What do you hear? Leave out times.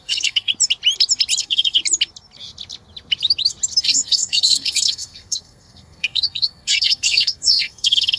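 A reed warbler–type songbird singing.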